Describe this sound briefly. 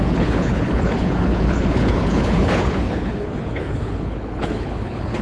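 Loaded freight cars of a train rolling past on the rails.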